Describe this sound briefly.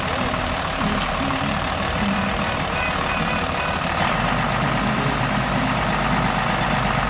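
Heavy diesel engine running steadily.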